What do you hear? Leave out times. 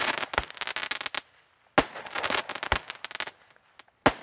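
Xplode 'Rap' category F2 firework battery firing.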